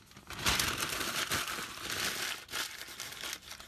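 A sheet of newspaper crumpled by hand into a ball: a dense crackling rustle that starts about half a second in, is loudest for the next two seconds, then goes on more softly.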